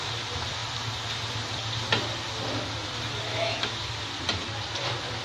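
Fafda strips deep-frying in hot oil, a steady sizzle, with a couple of sharp clicks.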